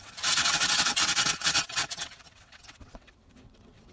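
Chain hoist being worked to lift a truck engine, its chain rattling and clicking rapidly for about two seconds before dying away.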